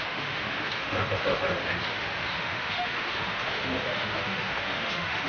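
Steady hiss of rain falling, with faint murmured voices in the background and a few quick high chirps near the end.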